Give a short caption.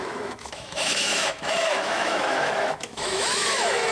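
Festool cordless drill run in short bursts into the holes of a drilling template fixed in a cabinet base.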